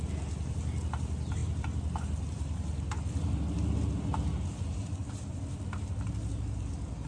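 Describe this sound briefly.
A spatula stirring and scraping grits in a frying pan, small scattered clicks and taps.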